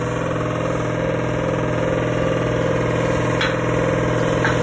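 A steady, even hum of a running engine or motor, with two faint short ticks near the end.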